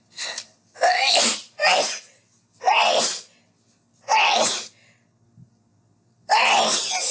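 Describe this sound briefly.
A woman sneezing repeatedly in a fit, about five loud sneezes with smaller ones between, each a short sharp burst.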